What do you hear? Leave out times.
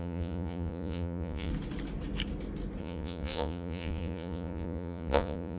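Hands handling a small plastic wireless-microphone charging case and its clip-on transmitters: scattered small clicks and rustles.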